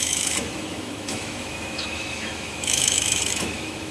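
Band saw blade sharpening machine running with a steady hum, broken by two short bursts of high hiss: one ending about half a second in, the other about three seconds in.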